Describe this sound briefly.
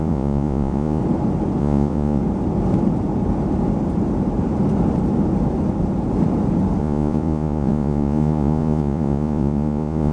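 Steady drone of a Boeing 737-500's CFM56 jet engines and rushing airflow heard inside the cabin over the wing in flight, deep and even throughout.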